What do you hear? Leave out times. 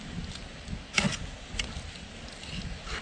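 Kitchen knife sawing through grilled chicken on a wooden cutting board: bursts of quick back-and-forth strokes, the blade scraping the board, with a couple of single sharp knocks as it comes down on the wood.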